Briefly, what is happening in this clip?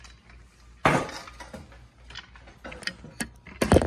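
Sharp knocks and clatter of hard objects being handled.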